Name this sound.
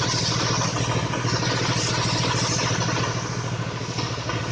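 spray gun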